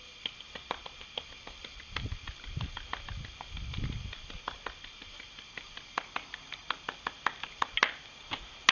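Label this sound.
clicks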